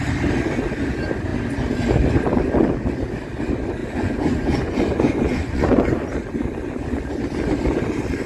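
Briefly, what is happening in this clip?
Double-stack intermodal well cars rolling past: a steady rumble of steel wheels on rail, with an occasional sharp knock as wheels cross rail joints.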